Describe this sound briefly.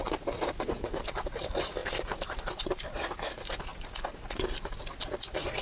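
Mouth-eating sounds: chewing and crunching of crisp bamboo shoots, many small clicks and crunches that come in denser bursts with each new mouthful.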